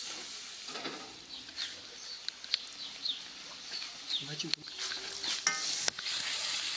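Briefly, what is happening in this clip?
Oyster mushrooms and vegetables sizzling in oil in a wok over an open fire, stirred and tossed with a wooden spatula.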